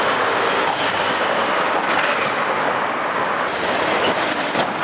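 Road traffic: a lorry and cars driving past, a steady, loud rumble of engines and tyres on a broken road surface, with a few sharp knocks about four to five seconds in.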